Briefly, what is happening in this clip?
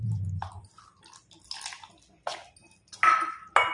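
A metal spoon scraping and clinking against a stainless steel bowl, stirring flour and water into a thick batter. The strokes come irregularly, a few of them ringing briefly.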